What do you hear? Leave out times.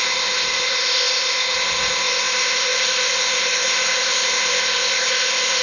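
Handheld electric drill running at a steady high speed with a constant whine.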